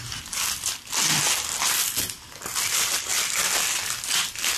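Clear plastic wrapping crinkling in the hands as it is unwrapped, in a few short rustles, the loudest about a second in.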